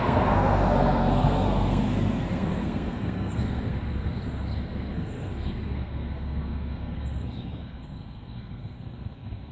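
Outdoor ambience: a passing car's tyre rush, loudest about half a second in and fading away over the next several seconds, over a low wind rumble on the microphone. Faint short bird chirps recur throughout.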